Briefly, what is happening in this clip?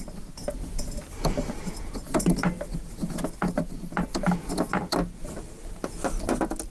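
Irregular light clicks and metallic clinks of an Allen key, small screws and printer parts being handled while the hotend mount plate of a 3D printer is taken apart.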